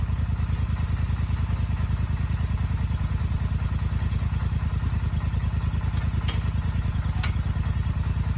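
ATV engine idling steadily with a fast, even pulse. Two sharp clicks sound about six and a half and seven and a half seconds in.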